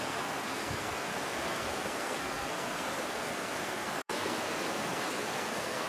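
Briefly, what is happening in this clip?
Fast-flowing muddy floodwater from an overflowing river rushing over the ground in a steady rush of water.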